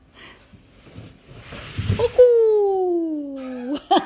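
A drawn-out exclamation, "어구~", from a person's voice, falling steadily in pitch for about a second and a half. A soft rustle and a low thump come just before it.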